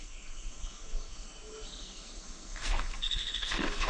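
Birds calling, with repeated short chirps and a fast pulsed trill in the last second or so, over a low rumble of wind; a sharp knock about two and a half seconds in and another about a second later.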